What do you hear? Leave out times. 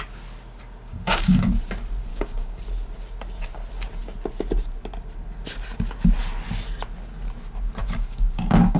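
A small cardboard product box being opened and unpacked by hand: rustling, scraping and sharp knocks of cardboard and the items inside being handled.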